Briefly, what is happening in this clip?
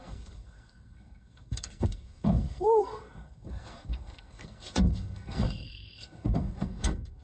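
Thumps and knocks of a person climbing into a pickup truck's bed under its topper and moving across a foam mattress.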